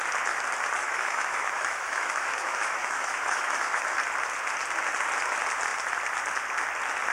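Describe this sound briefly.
Audience applauding, breaking out all at once and keeping up steadily.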